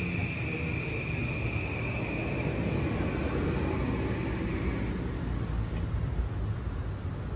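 Kawasaki M8 electric multiple-unit train rolling along the platform, its wheels rumbling on the rails, with a steady high whine that fades out about five seconds in.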